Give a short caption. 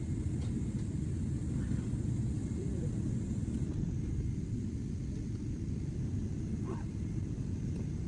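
Steady low rumble of cabin noise inside a Boeing 777 airliner in flight: engine and airflow noise heard through the fuselage, with a faint hiss above it.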